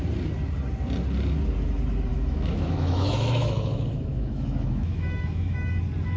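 Dodge Charger's engine running with a deep rumble as the car pulls away, swelling into a louder surge about two and a half seconds in. After a sudden change a couple of seconds later, a steady low engine rumble carries on under faint repeated beeps.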